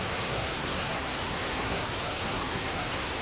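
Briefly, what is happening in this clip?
Steady, even pink-noise-like hiss with no change in level or pattern: the masking noise layer of a subliminal audio track.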